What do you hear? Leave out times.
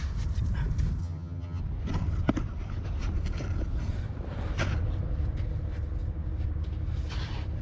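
Steady low rumble of wind on the microphone, with several short, sharp scrapes of a small hand trowel digging into damp sand.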